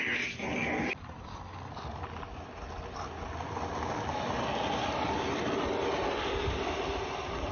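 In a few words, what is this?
puppy, skateboard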